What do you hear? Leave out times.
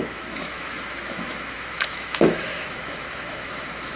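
Wooden spoon stirring thick mashed potato into broth in a metal pot: wet squelching, with irregular knocks of the spoon against the pot.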